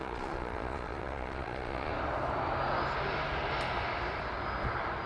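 Boeing 737 airliner's turbofan engines running at taxi power: a steady jet rumble with a thin high whine. The whine rises a little and falls again as the jet passes, loudest about halfway through.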